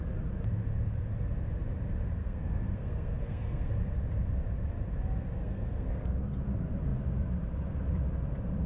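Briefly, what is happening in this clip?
Inside the cab of a Volvo FH540 truck on the move: its 13-litre six-cylinder diesel engine and the road noise make a steady low rumble.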